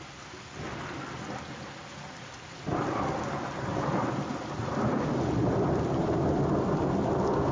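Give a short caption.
Steady rain with rolling thunder.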